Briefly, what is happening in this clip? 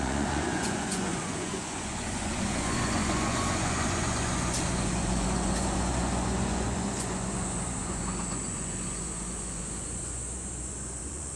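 Hino diesel city bus idling.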